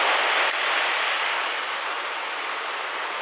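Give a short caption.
Ocean surf breaking and washing up a sandy beach.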